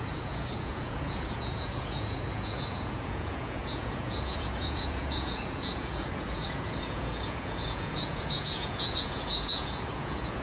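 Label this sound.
bird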